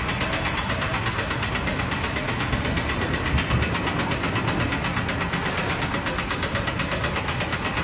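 Steel spinning wild-mouse coaster car being hauled up the chain lift hill: a steady mechanical rattle with fast, evenly spaced clicks from the lift chain and anti-rollback.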